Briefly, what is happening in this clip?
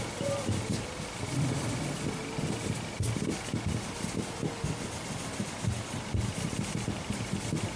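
A hand rolling Play-Doh back and forth on a hard tabletop: faint rubbing, with irregular soft knocks and taps as the palm and fingers press and lift.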